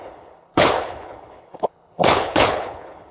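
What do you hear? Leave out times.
Seven 9mm pistol shots fired at an uneven rapid pace, some in quick pairs, each with a short echoing tail.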